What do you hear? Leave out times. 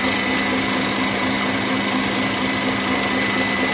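KitchenAid stand mixer running steadily, its beater churning whipped heavy cream in a steel bowl as the cream begins to break into butter.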